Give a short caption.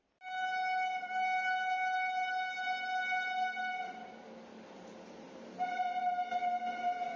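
Indian Railways diesel locomotive horn.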